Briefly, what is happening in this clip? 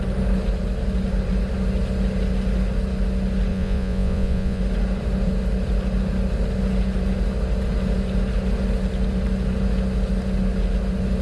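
Motorboat engine running steadily at cruising speed, a constant hum that never changes pitch, over the rush of water from the boat's wake along the hull.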